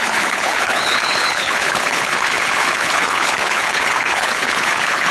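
Audience applauding steadily: dense, sustained clapping from a large crowd in a hall.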